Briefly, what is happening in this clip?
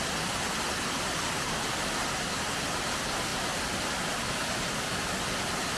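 Woodland waterfall: white water pouring over a rock slab in a steady, unbroken rush.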